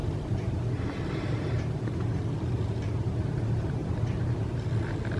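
A steady low rumble with no distinct events, and faint higher hiss coming and going.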